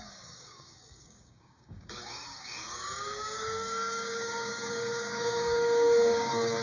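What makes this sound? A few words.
router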